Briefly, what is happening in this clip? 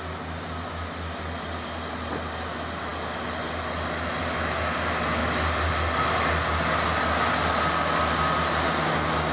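Class 143 Pacer two-car diesel multiple unit passing close by, its underfloor diesel engines humming steadily over wheel and rail noise. It grows louder as it draws level and fades as it moves away down the line.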